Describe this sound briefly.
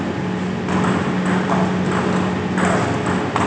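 Table tennis rally: the ball clicks sharply off the bats and the table.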